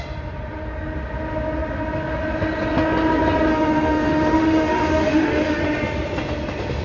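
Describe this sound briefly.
Freight train behind a ZSSK Cargo class 131 twin electric locomotive.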